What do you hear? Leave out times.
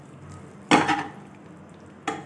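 A metal slotted spoon scooping food out of a nonstick wok and tipping it onto a plate.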